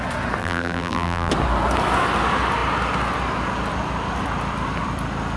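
Idling car engine and steady road noise, with one sharp knock about one and a half seconds in.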